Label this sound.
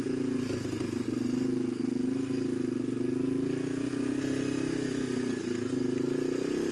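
ATV engine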